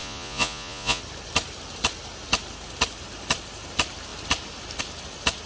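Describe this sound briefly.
Rain gun impact sprinkler running.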